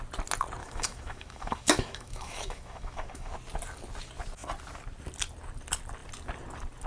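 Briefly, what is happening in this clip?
Close-miked eating: two people biting and chewing chicken, rice and curry eaten by hand. There is a steady stream of quick wet clicks and smacks throughout.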